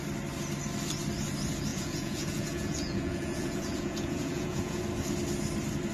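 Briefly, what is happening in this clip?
A steady low mechanical hum with several fixed low pitches, under faint crinkling of plastic gloves and a plastic bag as cooked meat is pulled apart by hand.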